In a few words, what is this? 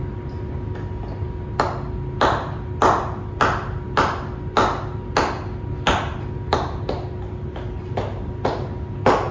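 massage tapping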